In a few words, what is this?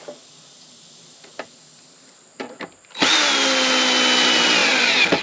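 cordless drill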